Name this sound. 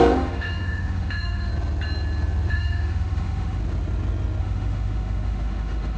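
freight train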